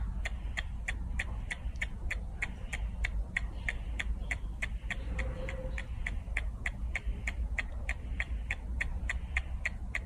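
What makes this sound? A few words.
monkey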